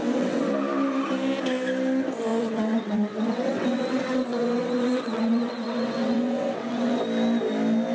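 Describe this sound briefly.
A pickup truck's engine held at high revs during a burnout, its rear tyres spinning and squealing on concrete as it circles.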